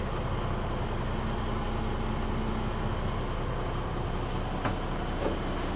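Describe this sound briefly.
Renault Midliner M150 truck's diesel engine idling steadily.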